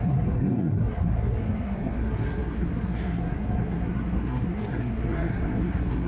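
Tugboat's diesel engines running steadily while it pushes against a ship, heard on board as a constant low drone with a steady whine over it; the drone swells briefly about half a second in.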